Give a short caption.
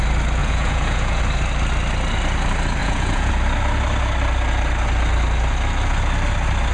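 A concrete mixer truck's diesel engine running steadily close by, loud and low-pitched.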